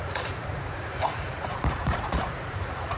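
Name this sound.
slime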